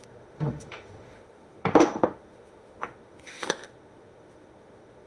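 A spice jar being shaken and tapped to sprinkle powder into a food processor bowl: a few short rattles and knocks, the loudest about one and a half seconds in.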